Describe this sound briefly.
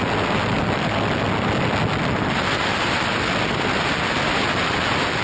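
Wind rushing over a bare GoPro camera mounted on a flying radio-controlled model plane, with the plane's motor and propeller running underneath.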